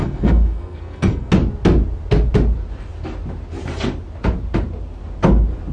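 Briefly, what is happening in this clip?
Wooden 2x6 window sub-jambs being knocked into place in a log-wall opening: a long series of sharp wooden knocks, some single and some in quick clusters.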